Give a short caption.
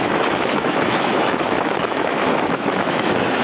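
Chinook tandem-rotor helicopter hovering close overhead and lifting an underslung load, its rotors and engines making a loud, steady noise, with heavy rotor downwash buffeting the microphone.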